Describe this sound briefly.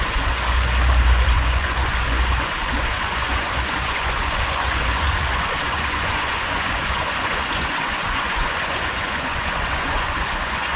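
A stream flowing over stones, a steady rushing and gurgling of water.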